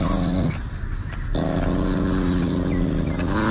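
Chihuahua howling in long, steady-pitched moans: a short one, then after a pause a longer one of more than two seconds.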